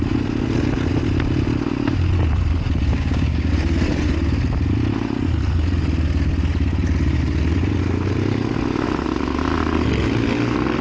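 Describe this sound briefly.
Supermoto motorcycle under way.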